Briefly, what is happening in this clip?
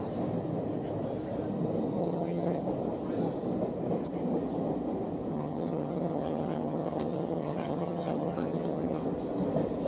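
London Underground Circle Line train running between stations, heard from inside the carriage.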